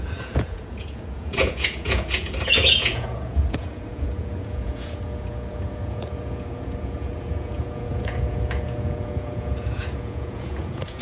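Hampton Bay Metarie 24-inch ceiling fan running, a steady low hum. A quick run of clicks comes about one and a half seconds in.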